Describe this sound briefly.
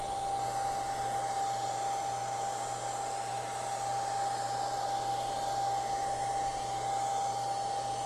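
Handheld hair dryer on its low setting, coming on at once and running steadily: an even blowing rush with a constant mid-pitched whine of its fan motor.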